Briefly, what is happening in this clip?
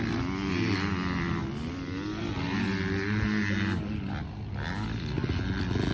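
Several motocross dirt bikes running on the track at once, their engines revving up and down, the overlapping pitches rising and falling as the riders work the throttle.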